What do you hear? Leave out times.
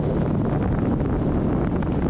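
Boat motor running steadily at speed, with wind on the microphone and water rushing along the hull.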